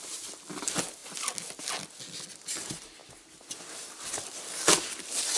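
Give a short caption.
Clear plastic sheeting crinkling and rustling as it is handled and pulled away from a motorcycle seat's foam and pan.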